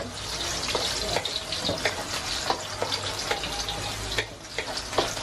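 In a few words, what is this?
frying onions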